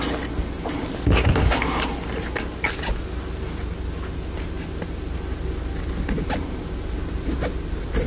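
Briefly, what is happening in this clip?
Small scissors snipping through thin paper.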